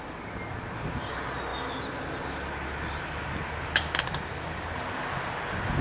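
A steel spanner clinks sharply against the motorcycle engine three times in quick succession, about two-thirds of the way through, over a faint steady low hum. Road traffic noise grows louder near the end.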